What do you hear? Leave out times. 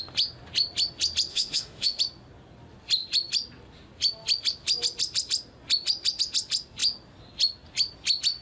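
Female brown-throated sunbird (kolibri kelapa) calling in full voice.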